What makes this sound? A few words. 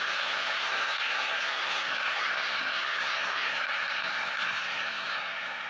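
applause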